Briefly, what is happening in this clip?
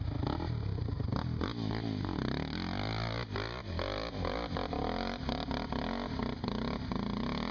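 Z440 sport quad's engine revving hard under load up a steep dirt hillclimb. Its pitch rises and falls again and again as the throttle is worked, with scattered short clatters.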